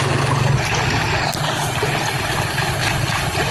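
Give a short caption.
Wind rumbling on the microphone over moving river water: a steady rushing noise that swells and eases.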